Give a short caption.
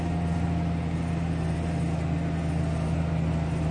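Farm tractor's engine running with a steady drone, heard from inside the cab, while its front-end loader pushes snow along the road.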